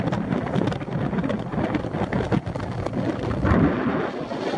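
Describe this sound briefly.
Loud, gusting wind rumble on the microphone together with road noise, from riding in the open bed of a moving pickup truck.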